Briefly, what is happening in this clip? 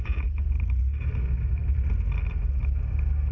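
Quad bike (ATV) engine running under load on a muddy trail, its pitch rising and falling as the throttle is worked, over a heavy low rumble.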